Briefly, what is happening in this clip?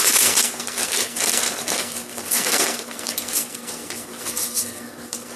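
Clear plastic packaging crinkling and rustling in gloved hands, in irregular bursts, as dressing supplies are unwrapped.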